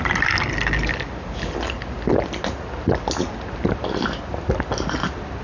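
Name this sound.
pouring water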